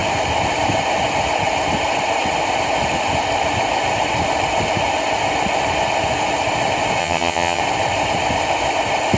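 Steady mechanical drone with a hiss, unchanging, as from running machinery or a fan.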